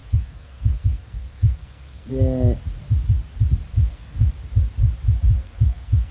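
Dull low thumps, irregular, about three a second, like a heartbeat or a muffled beat. A short low tone sounds once, about two seconds in, falling slightly.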